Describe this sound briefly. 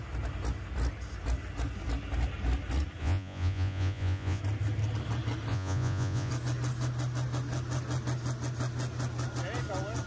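Pulling tractor's engine idling with a steady deep drone.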